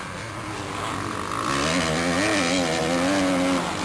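Motocross motorcycle engines revving hard as the bikes climb and jump the hill. About two seconds in a nearer engine comes in loud, its pitch rising and falling with the throttle, then it fades near the end.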